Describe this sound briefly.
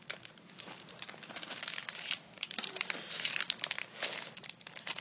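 Crinkly plastic blind-bag packaging crackling and tearing in steady, irregular bursts as it is handled and torn open by hand.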